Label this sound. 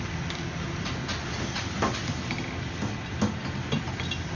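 noise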